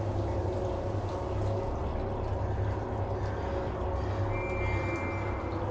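A steady low rumble with a hissy background, and a faint high tone for about a second past the middle.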